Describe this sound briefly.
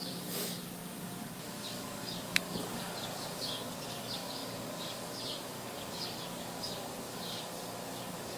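Birds chirping in short, repeated calls over a steady low hum.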